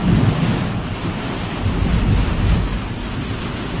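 Heavy thunderstorm: pouring rain and wind with a low, rolling rumble of thunder.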